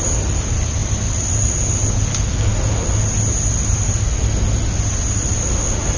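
Steady high-pitched insect chorus that drones on without a break, with a faint low hum underneath.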